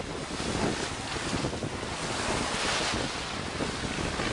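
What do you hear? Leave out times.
Small ocean waves breaking and washing on a sandy shore, with wind buffeting the microphone.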